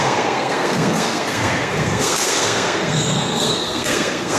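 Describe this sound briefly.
Squash ball impacts: the ball struck by rackets and thudding off the court walls again and again.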